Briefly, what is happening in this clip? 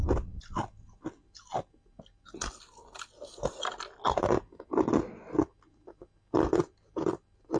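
Chunks of hard clear ice being bitten and chewed close to a clip-on microphone.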